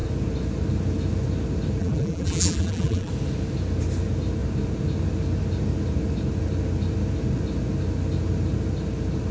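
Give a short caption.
Inside a stationary single-decker bus, its diesel engine idling with a steady low hum and a steady whine.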